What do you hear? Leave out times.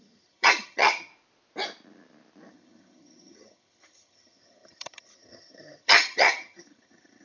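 Pug barking in short, sharp barks, often in quick pairs, at varied pitches, with quieter growling between them.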